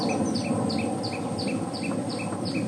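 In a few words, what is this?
bird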